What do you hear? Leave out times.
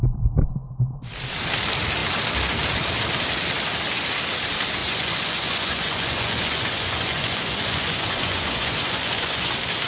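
Small waterfall pouring down a rock face and splashing onto stones.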